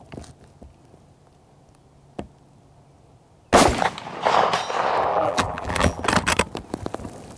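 One shot from a Henry All-Weather lever-action rifle in .44 Magnum, nearly three and a half seconds in, its report echoing for over a second. Several sharp metallic clacks follow as the lever is worked to eject the spent case and chamber the next round.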